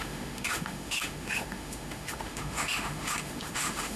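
A small plastic spatula scraping and squishing wet oat pulp against a stainless steel mesh strainer, in a dozen or so short, irregular strokes starting under a second in: pressing the last liquid out of the pulp while coarse-straining homemade oat milk.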